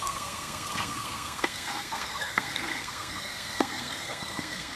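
Sliced onions sizzling in oil in a frying pan, stirred with a wooden spatula that knocks against the pan three times. A bird or chicken calls in the background during the first couple of seconds.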